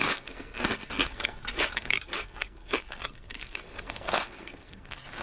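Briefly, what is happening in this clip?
Close-miked chewing of crunchy Cheetos: a quick, irregular run of loud crunches and crackles as mouthfuls are bitten and chewed.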